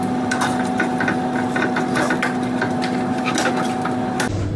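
Kitchen tongs and stiff dry fettuccine clicking and knocking irregularly against a cooking pot as the pasta is pushed down into the water, over a steady hum that stops near the end.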